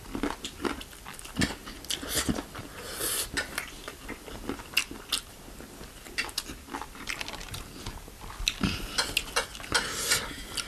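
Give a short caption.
Close-miked eating of a chicken drumstick and yellow rice with the hands: wet chewing with many sharp mouth clicks and smacks, and now and then fingers working rice on a steel plate.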